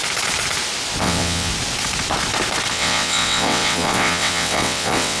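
Paintball markers firing: a fast string of pops right at the start, then scattered shots and short volleys.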